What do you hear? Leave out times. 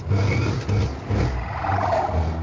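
Juicer motor driving a homemade mini lathe.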